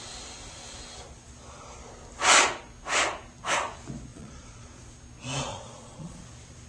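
A man snorting and blowing his nose into a handkerchief in short blasts: three sharp ones about half a second apart, a little over one and a half seconds in, the first the loudest, and a weaker one near the end.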